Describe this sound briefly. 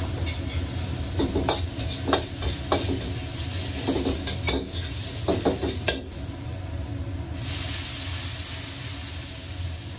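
Aromatics and black pepper sizzling in oil in a wok over a gas wok burner that runs with a steady low roar.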